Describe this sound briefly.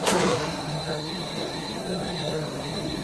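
Large oil-country lathe running under power in its semi-automatic threading cycle, with the spindle turning and the carriage feeding: a steady machine hum with several whining tones.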